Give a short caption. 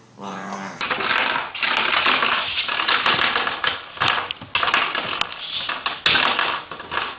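Puppies growling while they bite and bat at spring door stops, the coiled metal springs twanging and rattling.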